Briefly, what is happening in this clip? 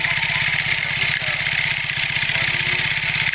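Automatic scooter engine starting up and running steadily with the CVT cover off, turning the exposed drive belt and welded secondary clutch: a test run of the rebuilt clutch.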